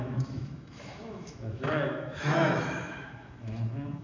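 A man's voice heard faintly through the church sound system, speaking in short phrases with pauses between them.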